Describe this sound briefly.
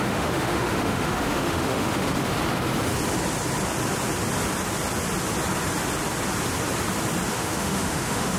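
Water of a frozen waterfall rushing steadily through an opening beneath its ice curtain, a constant, even hiss of falling water with no breaks.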